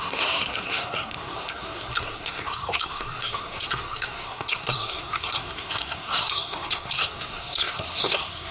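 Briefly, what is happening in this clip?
Close-up eating sounds of several people chewing and smacking their lips on roast chicken and rice, with irregular sharp clicks of spoons against ceramic plates.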